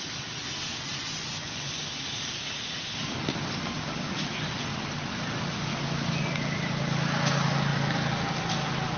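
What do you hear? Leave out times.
Metal spatula clinking and scraping against the wok and plate as a stir-fry is served out.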